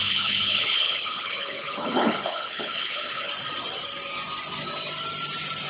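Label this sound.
crimping machine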